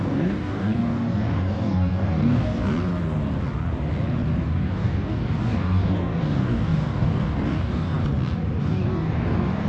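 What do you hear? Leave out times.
Several motocross bikes racing on the track, their engines revving up and falling back over and over as riders work the throttle and shift, many engines overlapping.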